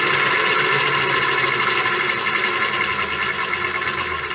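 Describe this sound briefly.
Home-built inertia dynamometer running: a 1.5 hp electric motor driving two steel brake rotors through a 3-to-1 roller-chain drive, a loud steady whir of motor and chain.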